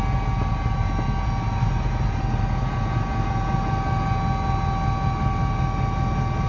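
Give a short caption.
Fisheries-patrol helicopter in flight, heard from inside the cabin: a loud, steady drone of rotor and engines with several constant whining tones above it.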